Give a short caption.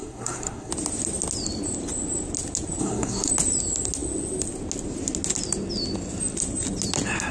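Small campfire crackling with irregular sharp pops and snaps.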